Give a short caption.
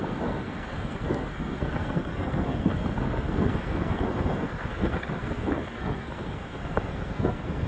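Wind rushing over the handlebar camera's microphone, with tyre rumble and clattering from an Ibis Mojo HD3 mountain bike riding a dirt singletrack.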